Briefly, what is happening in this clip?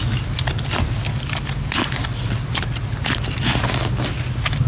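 A stick digging into soil: irregular scratchy scrapes and knocks as dirt is loosened and scraped out of a small hole, over a steady low hum.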